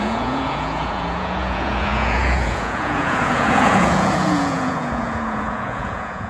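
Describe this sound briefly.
Porsche Taycan GTS launching hard from a standstill: its electric drive whines in several tones that climb steadily in pitch, over tyre and road roar, as it pulls away.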